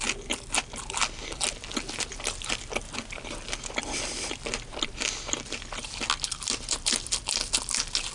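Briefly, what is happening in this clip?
Close-miked crunching and chewing of fried shrimp. Sharp, crackly bites come in clusters.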